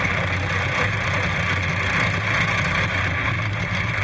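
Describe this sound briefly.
Racing ride-on lawn mower engine running steadily at speed, loud and close, heard from on board the mower.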